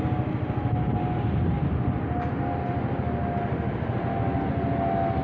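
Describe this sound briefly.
Street traffic.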